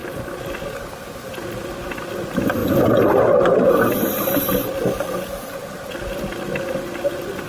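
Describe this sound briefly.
Scuba diver breathing through a regulator underwater.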